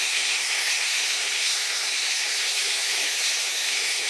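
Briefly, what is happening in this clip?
Hypertherm 105A plasma cutting machine running: a steady, loud, high-pitched hiss of the plasma arc and its air stream.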